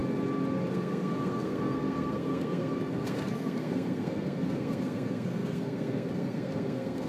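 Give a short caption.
Airbus A340-600's four Rolls-Royce Trent 500 turbofans at takeoff power, heard inside the cabin over the wing as the jet lifts off and climbs.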